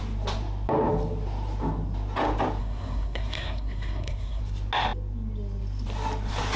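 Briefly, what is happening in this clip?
A cloth rubbing and scrubbing on the bare sheet-steel inside of a Compaq Presario SR1000 computer case, in short uneven strokes.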